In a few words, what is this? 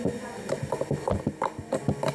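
slime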